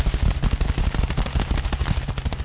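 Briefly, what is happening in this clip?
Hand sounds close to the microphone.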